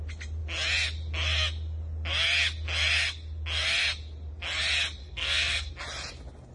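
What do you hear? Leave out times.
Common mynas calling.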